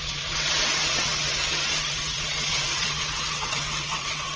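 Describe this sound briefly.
Two minced-beef patties sizzling steadily in a frying pan on a gas hob as a slotted spatula turns them over, with a few light scrapes and taps of the spatula on the pan.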